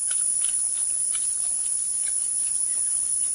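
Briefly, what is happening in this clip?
Steady high insect buzz with faint, scattered little clicks and rustles of hands eating rice off banana leaves.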